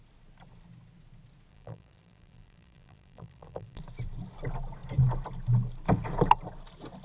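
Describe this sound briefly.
Kayak fishing sounds: scattered clicks and knocks of the fishing reel and the plastic kayak, over a low rumble of wind and water on the hull.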